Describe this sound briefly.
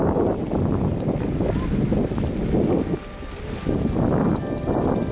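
Gusty wind buffeting the microphone in uneven surges, with indistinct voices in the background.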